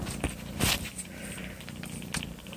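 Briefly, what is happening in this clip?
Mother cat purring steadily while her two-week-old kittens nurse.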